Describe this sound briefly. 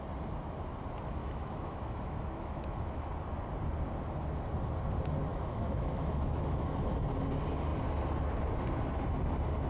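Steady wind and road noise on a bicycle-mounted camera's microphone while riding on wet city pavement, with surrounding street traffic.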